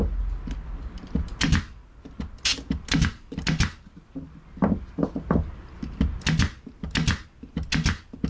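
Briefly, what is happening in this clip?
Handheld nail gun firing nails into wood.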